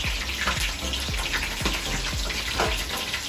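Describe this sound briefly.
Steady rushing hiss, like running water, with light handling ticks and crinkles over it.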